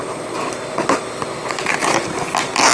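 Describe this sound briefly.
Cardboard egg case being handled and opened.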